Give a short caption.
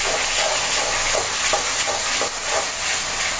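Onions, garlic and tomato sauce sizzling in hot oil in a metal kadai, stirred with a slotted steel spoon that scrapes and clicks against the pan.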